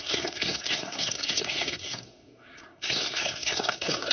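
Water pouring in a thin stream from a carton into a stainless steel stockpot of soup, splashing into the broth. The pour breaks off about two seconds in and starts again a second later.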